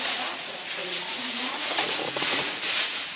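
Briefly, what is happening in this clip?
Indistinct chatter of several people talking at once, over a steady hiss.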